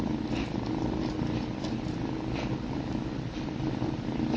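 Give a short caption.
Kittens purring steadily and close up, with scattered soft clicks of tongues licking fur as they groom each other.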